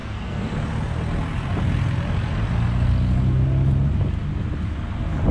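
A motor vehicle's engine hum swells as it passes by, loudest midway, then fades, over wind buffeting the microphone.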